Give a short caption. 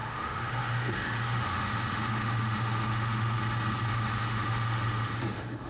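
A small electric motor whirring.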